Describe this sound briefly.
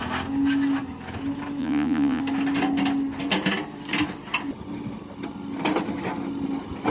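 JCB 3CX backhoe loader working its backhoe: the diesel engine runs with a steady drone that wavers a little in pitch, while the bucket digging into the soil and the boom linkage give repeated clanks and knocks.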